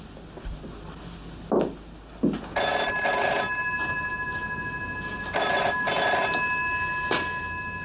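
The bell of a rotary-dial telephone ringing in the British double-ring pattern: two rings, each of two short bursts, with the bell tone hanging on and fading between them. A sharp knock comes shortly before the ringing starts, and a click near the end as the handset is picked up.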